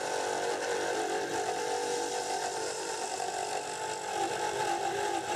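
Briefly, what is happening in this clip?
Wood lathe running steadily while a hand-held turning tool cuts a hardwood dart barrel: a constant motor whine with the hiss of the tool shaving the spinning wood.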